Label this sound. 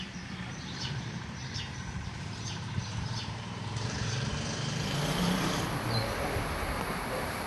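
scissors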